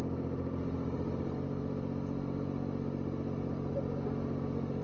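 Swaraj 855 and John Deere 5055E tractors' three-cylinder diesel engines running at full load as the two tractors pull against each other, with a steady, unchanging engine note.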